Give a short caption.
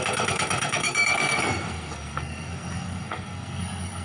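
Hydraulic rock breaker on a Caterpillar excavator hammering rock in rapid, evenly spaced blows.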